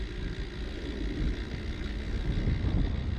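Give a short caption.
Riding a bicycle.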